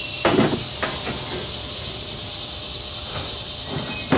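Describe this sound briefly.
A sheet of .100 aluminum being set into an aluminum jon boat's hull as a floor panel.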